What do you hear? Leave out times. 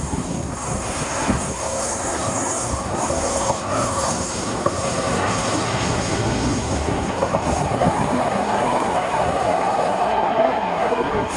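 A Class 67 diesel-electric locomotive, with its two-stroke V12 engine running, passes close by hauling coaches. The coaches roll past with wheels clattering over the rail joints and squealing on the curve, the sound growing steadily louder.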